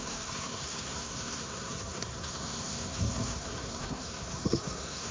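Ribs sizzling on the hot grates of an open Asmoke portable pellet smoker after a spritz of apple juice. A steady hiss runs over a faint steady hum, with a quick double tap a little before four and a half seconds in.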